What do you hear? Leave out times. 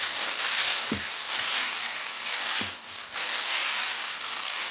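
Thin plastic shopping bag crinkling and rustling as it is handled, with a few soft thuds of hard plastic containers set down on a table.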